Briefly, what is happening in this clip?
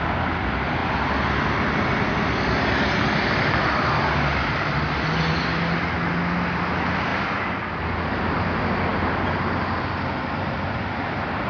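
Diesel city buses, including articulated buses, passing close by on a busy multi-lane avenue, their engines and tyres heard over steady traffic noise.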